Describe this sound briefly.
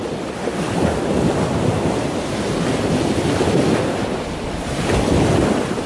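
Ocean surf: waves washing in.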